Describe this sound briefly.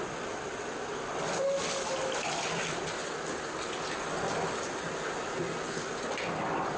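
Water running and gushing steadily.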